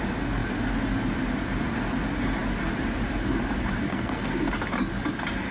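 Steady low rumble of arena ambience from a televised show-jumping broadcast, heard as the TV's sound recorded in the room, with a few faint clicks near the end.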